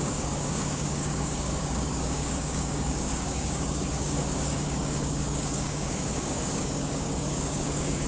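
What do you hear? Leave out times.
Steady low drone of a river boat's engine mixed with rushing water and wind noise on the microphone.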